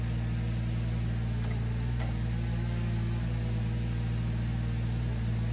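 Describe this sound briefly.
Yanmar Vio17 mini excavator's three-cylinder diesel engine running steadily, with a few faint knocks.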